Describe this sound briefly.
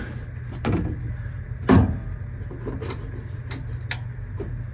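Several sharp clicks and knocks from hands working at the wiring and control board inside a furnace cabinet.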